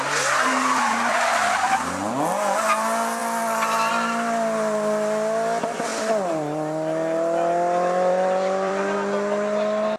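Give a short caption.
Renault Clio hillclimb car's engine at high revs: the pitch falls as it slows for a bend.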